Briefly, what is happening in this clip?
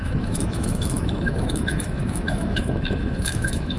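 Bicycle riding noise on a paved path: a steady low rumble of wind on the microphone and tyres, with frequent small rattling clicks and a faint steady high whine.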